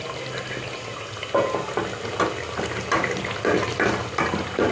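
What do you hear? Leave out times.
Wooden spoon stirring and scraping an onion-and-garlic paste in an aluminium pot, knocking irregularly against the pot, with oil sizzling faintly underneath.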